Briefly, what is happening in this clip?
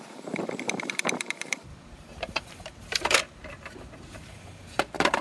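Plastic clicks, knocks and short scrapes as the control housing is lifted off a Hayward pool pump and its wire and small connector are handled.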